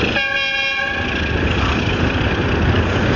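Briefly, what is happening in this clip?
Horn of a Romanian 060-DA diesel-electric locomotive sounding three blasts.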